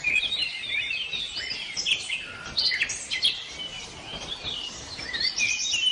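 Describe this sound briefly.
Many small birds chirping and twittering in a dense, continuous chorus of short chirps and quick trills.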